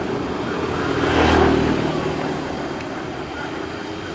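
A road vehicle passing close by. Its noise swells to a peak about one and a half seconds in, with a low rumble, then fades away.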